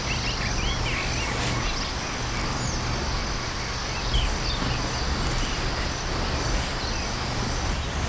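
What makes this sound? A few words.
ambience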